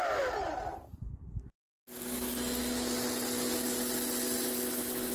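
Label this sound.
pressure washer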